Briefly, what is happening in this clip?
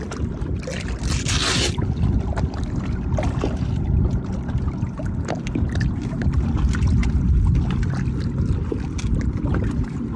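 Shallow bay water splashing and lapping around a boat hull and a wading angler.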